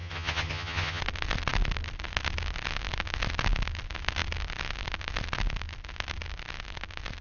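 Vinyl record crackle and surface noise, dense clicks and pops over a low rumble, slowly fading out.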